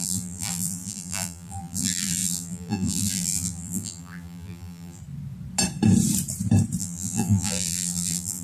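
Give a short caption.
Fingers breaking a crisp deep-fried fritter and mixing rice and curry by hand: a scattered string of short crackling and rustling noises with a few sharp clicks, over a faint low hum.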